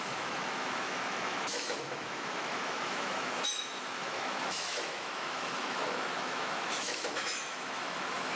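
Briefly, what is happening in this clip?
BG60A-6C pneumatic cup fill-seal machine running.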